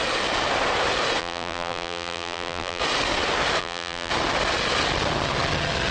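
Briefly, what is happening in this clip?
GO Transit bilevel passenger coaches passing close by at speed: a loud, steady rush of wheels on rail.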